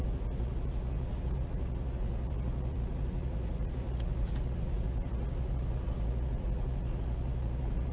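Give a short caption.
Double-decker bus's diesel engine idling steadily, heard from inside on the upper deck while the bus waits in traffic.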